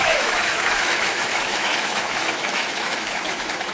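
Audience applauding in a large hall, slowly dying away.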